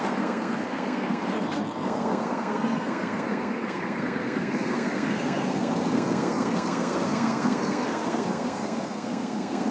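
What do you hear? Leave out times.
City street traffic.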